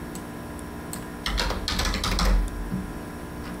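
Computer keyboard keys being typed, faint: scattered keystrokes with a quick run of them in the middle.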